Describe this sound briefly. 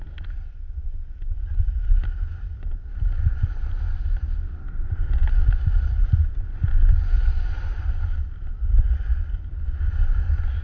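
Wind buffeting an action camera's microphone on a downhill ski run, a heavy gusting rumble, with skis scraping and chattering over packed, tracked snow.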